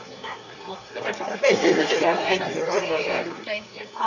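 Indistinct chatter of several people talking over one another in a large room, swelling louder about halfway through.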